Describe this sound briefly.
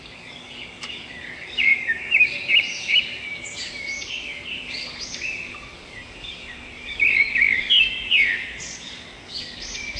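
Small birds chirping and twittering in quick, bright, sweeping notes over a low steady hum.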